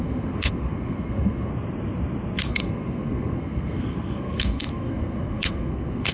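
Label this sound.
clicks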